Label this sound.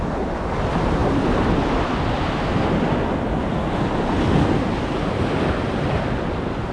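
ocean waves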